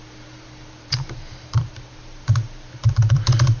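Computer keyboard being typed on: a few separate key presses, then a quick run of keystrokes near the end.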